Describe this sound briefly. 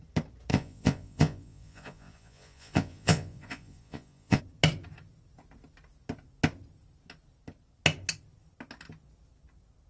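Mallet striking a socket used as a seal driver, tapping the 20×35×7 mm crankshaft oil seal into the aluminium crankcase of an Aprilia RX50's D50B0 two-stroke engine. Many sharp knocks come in uneven runs with short pauses between them as the seal is driven in straight.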